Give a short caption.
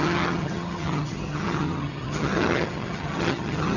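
Monster truck engine revving hard.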